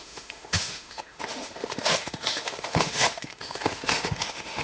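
Handling noises of a small cardboard blind box being opened: irregular taps, knocks and light cardboard rustling.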